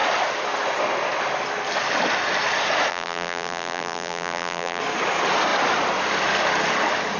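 Small, gentle waves lapping on a sandy shore, the wash swelling and easing every few seconds.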